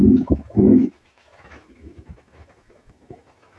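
Pigeon cooing in a run of short, low notes about half a second apart that stops a little over half a second in, followed by faint computer-keyboard typing.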